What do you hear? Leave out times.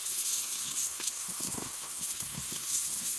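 A shovel digging soil, sped up, so the scrapes and strikes run together into a fast, hissing clatter of quick clicks.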